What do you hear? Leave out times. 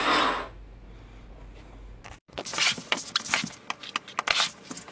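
Gloved hands scrubbing and wiping grout off a tile floor with a sponge: an irregular run of scrapes, rubs and small taps.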